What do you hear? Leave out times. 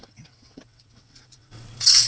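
A few faint ticks of a small driver turning out a knife screw.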